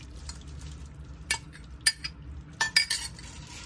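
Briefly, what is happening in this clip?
Kitchen food-prep sounds: a metal spoon stirring and clinking in a glass measuring cup of sauce.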